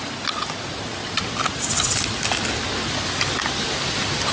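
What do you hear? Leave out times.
Scattered sharp little clicks and light rustling over a steady outdoor background.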